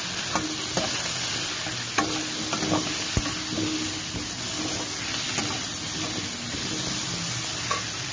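Oil sizzling steadily in a frying pan as a metal spatula stirs pieces of star fruit and potato, with a few sharp clicks of the spatula against the pan.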